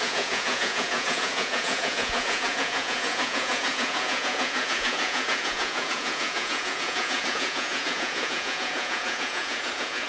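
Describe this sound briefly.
Steam tank locomotive hauling a train of coaches past at close range, with rhythmic exhaust beats.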